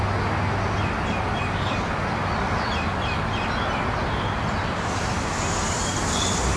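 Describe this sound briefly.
Outdoor ambience.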